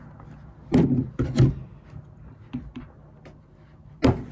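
A few short sharp knocks and taps: a loud one about a second in, a few softer ones after it, and another loud one near the end.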